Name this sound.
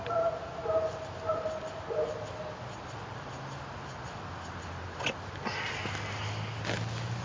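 traffic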